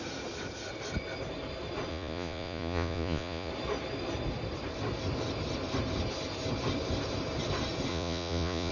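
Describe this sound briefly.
Metal lathe turning a cast timing-gear blank: the cutting tool scrapes steadily across the face of the spinning casting over the lathe's running gear.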